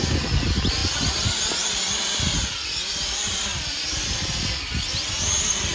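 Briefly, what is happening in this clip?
Steady high insect buzzing, with wind buffeting the microphone in low gusts.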